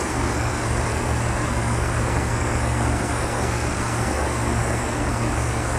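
Compressed-air paint spray gun spraying primer with a steady loud hiss, over a low steady hum of the spray booth's ventilation fans.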